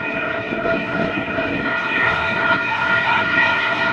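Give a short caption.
Passenger carriages rolling past on the rails.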